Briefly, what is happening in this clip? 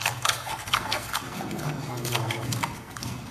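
Giant panda chewing a raw carrot: a rapid, irregular run of crunches and crackles.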